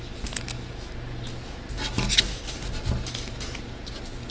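Baseball trading cards being handled by hand: faint scattered rustles, slides and light taps as cards are moved and put into a plastic sleeve, with a couple of sharper ticks about half a second and two seconds in. A faint low hum sits underneath.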